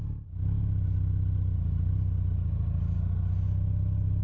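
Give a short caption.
2018 Yamaha FJR1300's inline-four engine running steadily at low revs, heard from the rider's seat as the bike rolls slowly.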